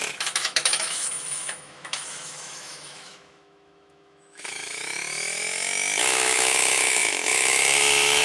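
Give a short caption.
Miniature Toyan two-cylinder four-stroke model engine with a belt-driven centrifugal supercharger.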